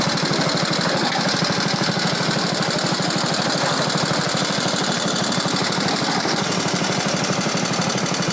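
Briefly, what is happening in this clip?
Small engine of a 2 ft narrow-gauge motorised tipper skip wagon running steadily with a rapid, even beat as it travels along the track.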